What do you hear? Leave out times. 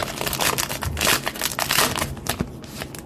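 Foil wrapper of a 2020 Select AFL Footy Stars trading-card pack being torn open and crinkled by hand.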